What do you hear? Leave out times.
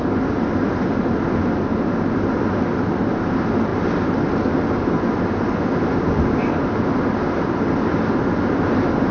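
Steady drone of a car cruising at highway speed on a paved road, heard from inside the cabin: tyre and engine noise holding an even level throughout.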